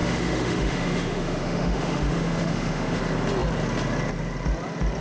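Street traffic: cars and motorcycles running past on a road, a steady rush with a few short low thumps.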